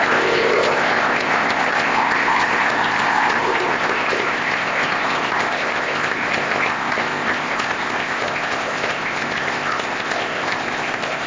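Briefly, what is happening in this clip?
A large concert-hall audience applauding: dense, steady hand-clapping of a prolonged standing ovation.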